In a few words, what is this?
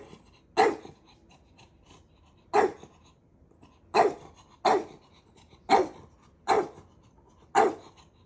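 dog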